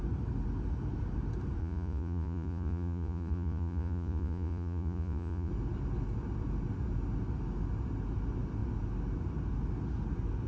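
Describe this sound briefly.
Steady cabin noise of a Boeing 737-800 on approach, heard from a window seat beside the wing: the rush of air past the fuselage and the hum of its CFM56-7B turbofan engines, with a faint steady whine.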